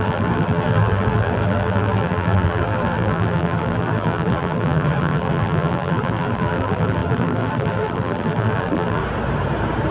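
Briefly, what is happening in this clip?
A Solaris Urbino 8.9 city bus driving, heard from inside the cabin: a steady low running drone that swells and eases a little, over road noise with small scattered rattles and ticks.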